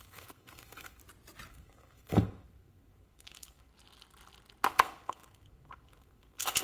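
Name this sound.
coin purse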